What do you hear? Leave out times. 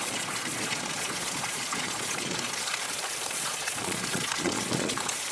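Rushing water of a mountain river, a steady, even wash of noise.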